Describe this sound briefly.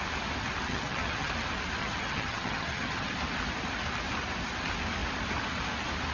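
Steady rain falling on a garden's plants and wet, puddled ground: an even patter that does not let up.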